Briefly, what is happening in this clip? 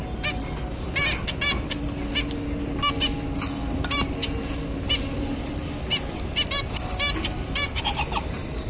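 Caged zebra finches calling, a busy scatter of short, sharp nasal beeps, with light clicks of beaks pecking seed from a metal feed bowl.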